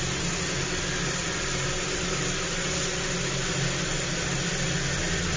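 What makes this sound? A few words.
hum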